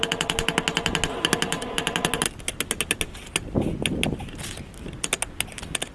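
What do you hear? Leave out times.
Hand hammer striking red-hot steel rebar on an improvised anvil in quick runs of rapid blows, the metal ringing during one longer run. The hot end is being hammered over to bend it back into a knife handle.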